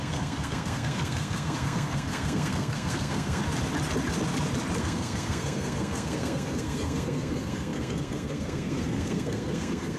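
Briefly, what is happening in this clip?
Replica 4-4-0 steam locomotive passing close with its train, wheels clattering over the rail joints in a loud, steady clatter.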